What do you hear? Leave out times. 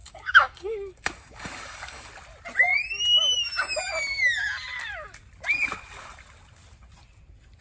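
Children squealing and calling out while wading and splashing through a muddy puddle.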